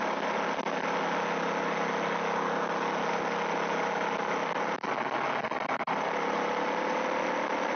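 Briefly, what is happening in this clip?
Small motorized-bicycle engine running while riding, its pitch drifting slowly up and down with the throttle, over a steady rush of noise.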